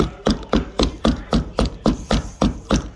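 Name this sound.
ice chipping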